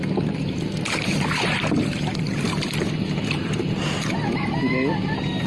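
Small wooden outrigger boat under way on calm water, with splashing and a few sharp knocks against the hull over a low steady hum. A short rising-and-falling call sounds about four and a half seconds in.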